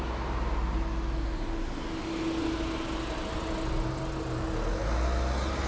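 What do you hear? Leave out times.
City street traffic: motor vehicles passing, the noise swelling and fading several times over a steady low rumble.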